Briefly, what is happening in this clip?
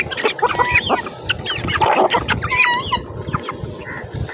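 A flock of chickens clucking and calling in short, uneven bursts as they crowd around and feed, with sharp ticks among the calls.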